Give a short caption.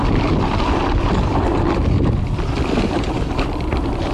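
Wind rumbling over a GoPro Hero 8's microphone on a fast mountain-bike descent, over the rolling crunch of tyres on a dirt trail, with scattered knocks and rattles from the bike.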